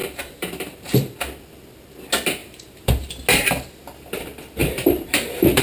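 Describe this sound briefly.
Scattered metallic clicks and knocks of hand tools and fasteners being worked on a Tecumseh HM80 engine's sheet-metal shroud.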